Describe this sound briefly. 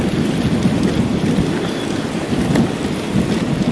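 Wind gusting over the microphone of a camera carried on a mountain bike riding at race speed, with the bike's rolling noise underneath.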